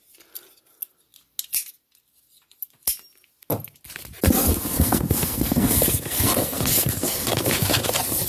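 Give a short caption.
Cardboard packaging being handled.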